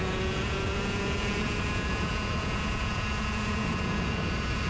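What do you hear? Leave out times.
Racing kart engine at high revs through a lap, recorded from the kart itself.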